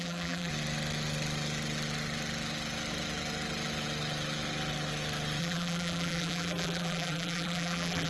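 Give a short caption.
Farm-stock tractor's engine pulling a weight-transfer sled under full load, a steady, loud drone that drops slightly in pitch late in the pull.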